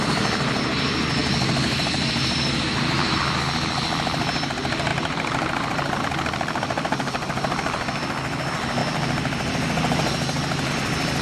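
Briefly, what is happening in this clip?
A small two-bladed Robinson piston helicopter hovering and manoeuvring low and close, its rotor and engine running steadily with a high whine over them. The sound swells and shifts as the helicopter moves back and forth.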